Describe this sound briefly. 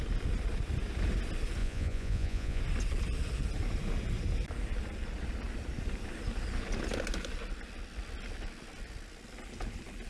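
Mountain bike riding fast down dirt singletrack: wind rushing over the action camera's microphone, with tyres crunching on dirt and the bike rattling.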